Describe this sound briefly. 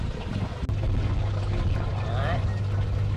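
Aquarium air pump humming steadily, with water bubbling in the tank.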